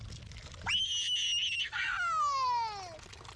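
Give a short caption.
Push-button playground water tap running.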